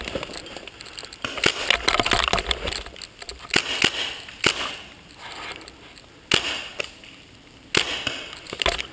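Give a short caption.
Paintball markers firing.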